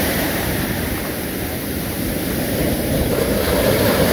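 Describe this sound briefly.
Ocean surf breaking and washing up the beach, swelling and easing in loudness with the waves, with wind buffeting the microphone.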